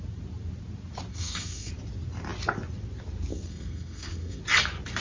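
Paper rustling and scraping as the pages of a large hardcover picture book are handled and turned, a few short strokes that come more often and louder toward the end, over a low steady hum.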